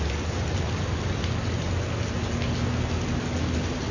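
Steady hissing noise with a low rumble underneath; a faint hum joins about two seconds in.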